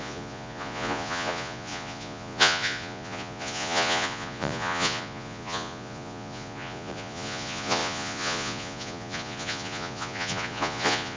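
Scattered knocks, clicks and clatters of someone moving about a kitchen, with one sharp click about two and a half seconds in, over a low steady hum.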